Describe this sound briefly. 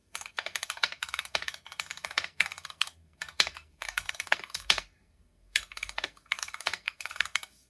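Typing on a custom 64-key mechanical keyboard with lubed Gateron Ink Black linear switches, an aluminium plate and a foam-dampened wooden case.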